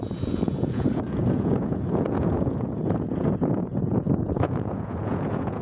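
Wind buffeting the phone's microphone: a loud, uneven rumbling noise with no voices over it.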